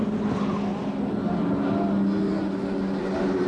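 Touring car racing engines running at speed, a steady high engine note.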